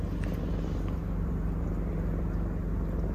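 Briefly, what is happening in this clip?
Eurasian lynxes purring while their kittens nurse: a steady, low pulsing rumble.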